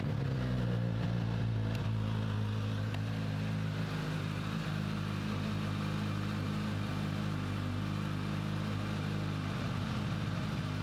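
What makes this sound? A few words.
motorcycle engine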